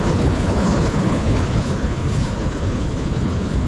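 Steady wind rumbling on the microphone, with surf washing on the beach.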